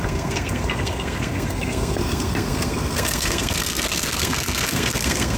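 Hot water poured from a stainless steel kettle onto a drip coffee bag in a metal mug: a faint trickle that grows louder about two and a half seconds in and cuts off suddenly near the end.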